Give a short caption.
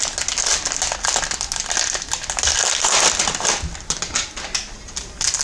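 Plastic wrappers of Panini Prizm football cello packs crinkling and crackling as the packs are torn open by gloved hands and the wrappers crumpled.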